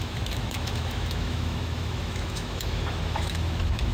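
A few scattered light clicks and taps from small yard-golf game parts (flags and tees) being handled, over a steady low background rumble.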